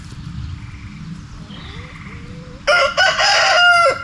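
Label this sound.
chicken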